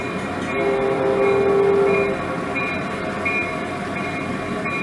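Model diesel locomotive sound: one horn blast about a second and a half long, starting a little under a second in, over the steady engine sound and a faint regular ringing.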